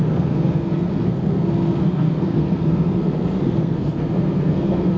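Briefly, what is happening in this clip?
Steady cabin drone inside an Airbus A320-214 on the ground before take-off, its CFM56-5B engines at idle with the air-conditioning hiss, a low hum and a thin steady whine running unchanged.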